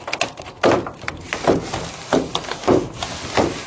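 A run of sharp knocks and scrapes, about one every half second, as a patch piece is handled and pressed into place over a hole in a shed's metal roof.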